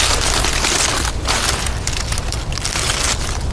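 Dry, leathery Epimedium leaves rustling and crinkling as old foliage is cut back close to the ground, with a few light clicks and one sharp click about two and a half seconds in.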